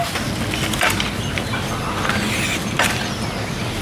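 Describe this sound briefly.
Steady outdoor background noise broken by five or six sharp clicks or snaps.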